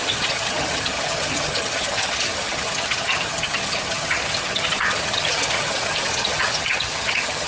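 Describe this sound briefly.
Hot cooking oil in a wok sizzling and crackling.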